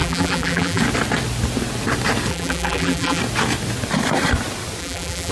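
Scissors cutting through a padded mailer envelope: a fast run of short, sharp snips with crinkling paper, and a couple of duller knocks about four seconds in.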